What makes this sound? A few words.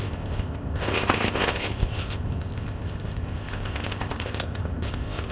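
plastic bag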